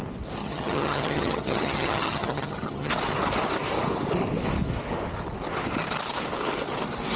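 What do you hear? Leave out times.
Wind rushing over the microphone while skiing downhill.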